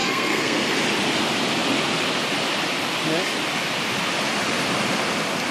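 Steady rush of sea surf breaking on a sandy beach, mixed with wind noise.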